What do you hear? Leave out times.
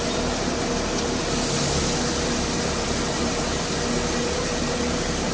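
Tractor-driven threshing machine running steadily: the Fiat 480 tractor's diesel engine drives the thresher drum while mustard stalks are fed in, a steady hum under a broad hiss.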